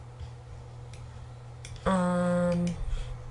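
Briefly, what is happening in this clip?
Computer mouse clicking several times, short sharp ticks over a steady low hum.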